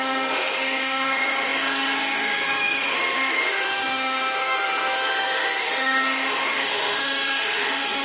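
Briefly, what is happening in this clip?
Benchtop thickness planer running and planing wooden boards, its motor whining with a loud, steady cutting noise.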